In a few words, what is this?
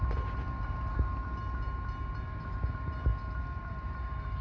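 crossing alarm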